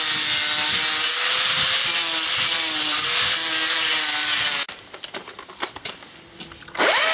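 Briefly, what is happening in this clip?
Angle grinder with a sanding disc spinning up and grinding the shaped wooden wing pieces, its whine dipping and recovering as it is pressed into the wood.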